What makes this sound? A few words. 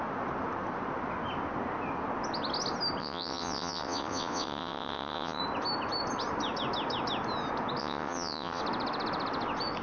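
songbird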